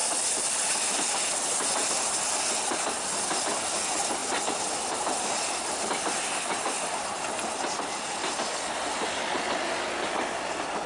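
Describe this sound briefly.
Welsh Highland Railway NGG16 Garratt steam locomotive No. 87 approaching with its passenger train, growing louder.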